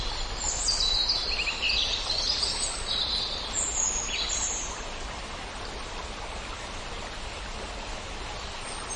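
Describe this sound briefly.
Birds chirping and calling in short, scattered phrases over a steady background hiss.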